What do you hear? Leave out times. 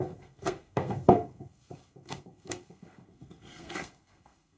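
Wood on wood.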